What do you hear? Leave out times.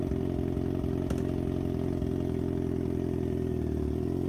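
Yamaha FZ6N's 600 cc inline-four running through a custom exhaust with a dB killer fitted. It accelerates hard, its pitch climbing and dropping through several upshifts as it fades into the distance. After a short quiet break it runs steadily.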